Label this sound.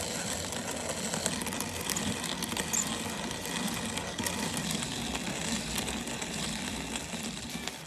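coffee grinder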